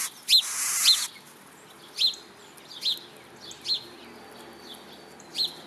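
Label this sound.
songbird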